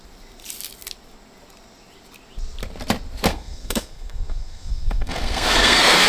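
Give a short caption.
Personal countertop blender: the cup clicks into place on the base.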